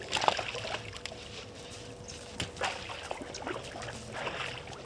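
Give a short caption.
Water splashing and sloshing in irregular bursts as an African elephant drinks, drawing water up its trunk and squirting it into its mouth. A faint steady hum runs underneath.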